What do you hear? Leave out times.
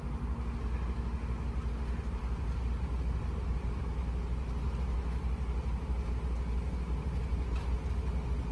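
Scania N230UB OmniCity bus's five-cylinder diesel engine running steadily: a low, constant drone with no revving.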